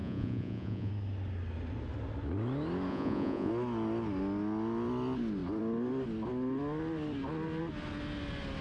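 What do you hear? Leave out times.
Yamaha Raptor 700 quad with a swapped-in Kawasaki Z1000 inline-four motorcycle engine, ridden hard.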